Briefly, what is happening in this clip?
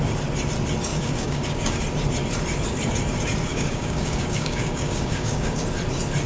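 A fork stirring a thick flour-and-oil roux in a cast iron skillet: faint, repeated scraping and light ticks of the metal tines against the pan.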